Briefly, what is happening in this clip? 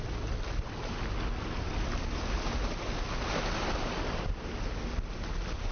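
Strong wind buffeting the microphone.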